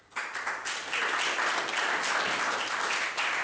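An audience applauding. The clapping swells just under half a second in and dies away near the end.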